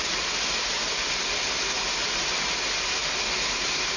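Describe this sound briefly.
LMS Princess Coronation class steam locomotive standing and blowing off steam, a loud steady hiss.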